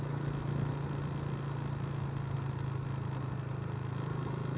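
A vehicle engine running steadily on the move: a constant low hum under an even haze of road noise.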